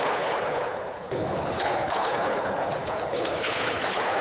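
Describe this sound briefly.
Skateboard wheels rolling on a concrete floor, with repeated thuds of boards popping and landing from flatground trick attempts.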